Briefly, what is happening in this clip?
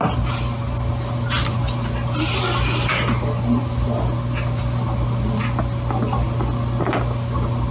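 Small plastic clicks and taps from handling blood tubes, caps and a syringe, over a steady low hum.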